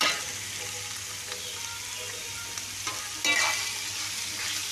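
Metal spatula scraping and knocking against a thin metal wok as peeled shrimp are stir-fried until firm: two sharp ringing scrapes about three seconds apart, over a faint sizzle.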